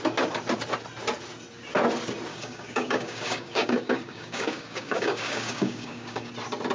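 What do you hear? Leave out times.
Irregular knocks, taps and scrapes as a hollow coated box is handled and set in place.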